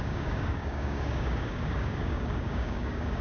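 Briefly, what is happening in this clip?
Steady wind rumble on the microphone of an action camera mounted low on a moving motorcycle, with the motorcycle's engine and tyre noise beneath it.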